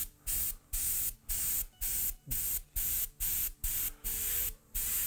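Airbrush spraying acrylic paint in short bursts of hiss, about two a second, as the trigger is pressed and let go.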